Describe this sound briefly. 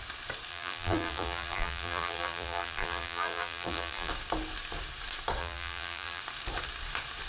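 Diced onion and garlic sizzling in hot oil in a nonstick pan, with many sharp clicks and scrapes from a wooden spatula stirring them.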